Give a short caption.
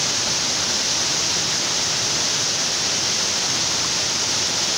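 Waterfall and the shallow rocky stream below it rushing steadily.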